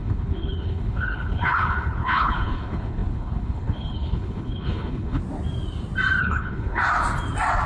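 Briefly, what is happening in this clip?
Animal calls over a steady low rumble.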